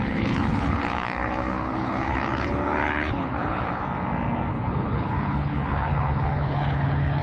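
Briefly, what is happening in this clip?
Vintage racing motorcycle engines running on the circuit.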